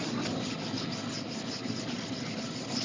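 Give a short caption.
Hand sanding of body filler on a car's steel quarter panel with a sanding pad.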